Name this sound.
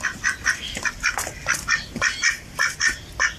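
duck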